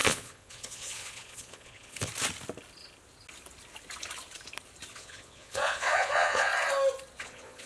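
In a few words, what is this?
rooster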